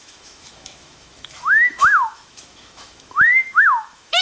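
A wolf whistle given twice, a second and a half apart: each a clean note sliding up, then a quick rising-and-falling note.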